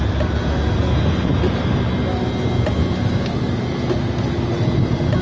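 Steady low rumble and hum from a stationary electric multiple-unit train, with a faint high steady whine above it.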